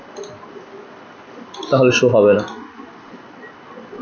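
A faint single click at a computer about half a second in, with a man saying one short word about two seconds in.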